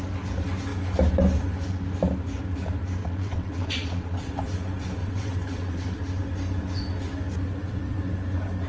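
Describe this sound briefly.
A black spatula stirring tomato masala in a clay handi, with scattered knocks and scrapes against the clay pot.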